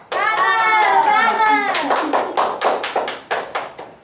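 Rhythmic hand clapping, about four or five claps a second, with children's voices chanting together over the first half.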